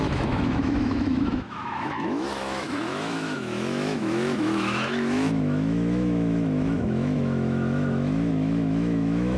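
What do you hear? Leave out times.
Ford Mustang Hoonicorn V2's twin-turbo V8 spinning donuts, its revs rising and falling over and over, with the tyres squealing and skidding. The sound jumps abruptly a few times.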